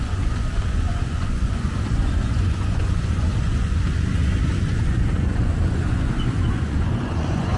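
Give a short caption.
Street traffic on a wet road: cars, tuk-tuks and motorbikes passing, with their tyres on the wet road over a steady low rumble.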